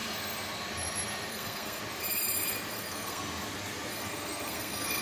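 CNC lathe turning engine valves, running steadily with coolant flowing over the tooling. Brief high-pitched metal-cutting squeals sound near the start and again about two seconds in.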